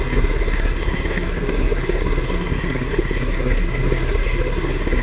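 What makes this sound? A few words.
paramotor engine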